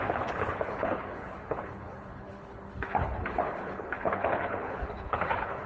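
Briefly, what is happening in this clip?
Gunfire.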